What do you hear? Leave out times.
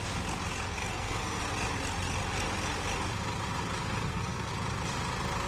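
Diesel engines of a wheeled tractor backhoe loader and a heavy dump truck running steadily while the loader lifts soil into the truck.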